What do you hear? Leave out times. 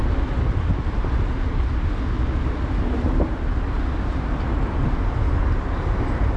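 Steady rumbling road noise of a bicycle ride on a city street: wind on the microphone and tyres on asphalt, with car traffic in the background.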